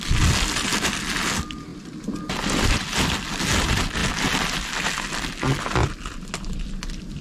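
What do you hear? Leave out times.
Thin plastic bag and disposable plastic gloves crinkling and rustling in irregular bursts as they are handled.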